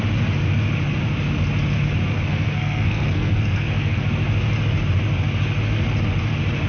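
ZCU-30 diesel locomotive running at speed through a steel truss bridge: a loud, steady drone of engine and running noise with no break or change.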